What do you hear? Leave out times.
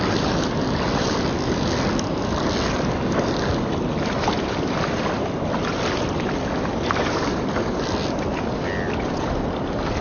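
Steady wind noise buffeting the microphone, with water lapping around the angler's legs in the shallows and a few light splashes.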